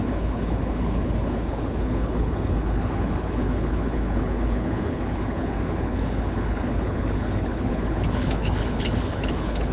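Steady rushing noise on the flight deck of a Boeing 737-800 descending on approach: airflow around the cockpit and the engines, with a faint hum. A short run of crackling clicks comes about eight seconds in and lasts about a second and a half.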